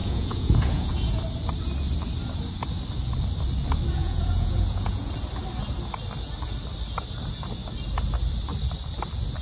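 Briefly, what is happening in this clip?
Steady high-pitched drone of insects.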